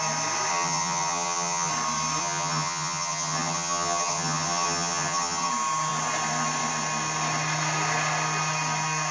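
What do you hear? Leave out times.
Ortur Aufero desktop CNC engraver routing a wooden board: the spindle motor whines steadily as the bit cuts, while the stepper motors give repeated rising-and-falling whirs as the head moves.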